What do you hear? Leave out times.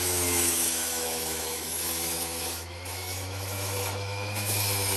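Electric sander with a 60-grit pad grinding against concrete: a rasping hiss over the motor's steady hum.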